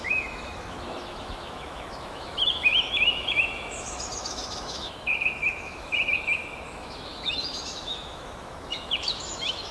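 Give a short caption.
Several forest birds calling: high chirps and short falling trills in clusters over a steady low background noise.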